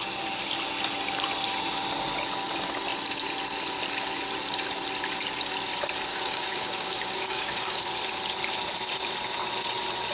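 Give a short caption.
Reef aquarium's water circulation running: a steady trickling and splashing of water, with a faint steady hum underneath.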